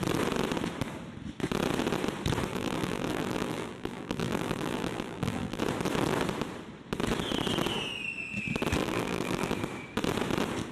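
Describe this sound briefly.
Aerial fireworks shells bursting in quick succession: loud booms one after another with crackling between them, broken only by short lulls.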